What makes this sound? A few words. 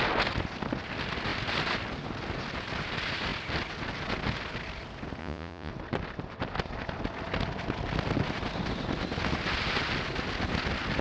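wind noise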